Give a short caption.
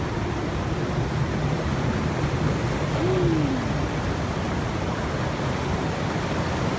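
Water from a small waterfall rushing steadily down rock slabs into a pool.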